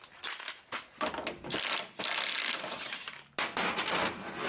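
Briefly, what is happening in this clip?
DeWalt cordless impact gun run in several short bursts on the rear yoke nut of an SM465 transmission, spinning the thin nut off, with metal clinks of the socket and parts on the steel bench.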